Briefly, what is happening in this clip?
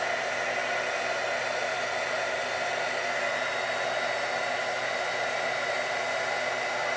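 A corded handheld electric tool runs steadily with a blowing hiss and a thin high whine.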